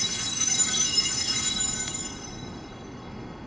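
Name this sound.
altar bell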